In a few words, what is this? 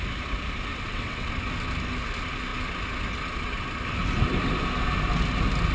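boat engine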